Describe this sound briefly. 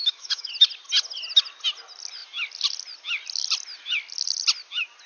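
Common starling singing: a dense, unbroken medley of chirps, short whistles, pitch glides and clicks.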